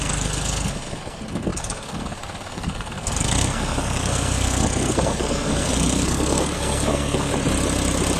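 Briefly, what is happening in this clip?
John Deere 5105 tractor's three-cylinder diesel engine working under heavy load, pulling a fully loaded trolley of sand up a slope.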